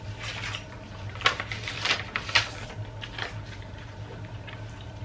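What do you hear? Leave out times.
Table eating sounds: a spoon and fork clinking and scraping against plates and bowls.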